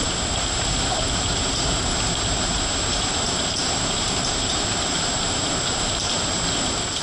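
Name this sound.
rain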